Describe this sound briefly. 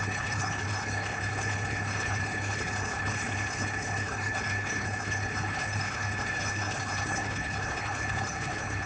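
ThyssenKrupp MS-10 vibratory pile-driving hammer running steadily on a steel pipe pile: a continuous heavy mechanical drone with a steady high-pitched whine over it.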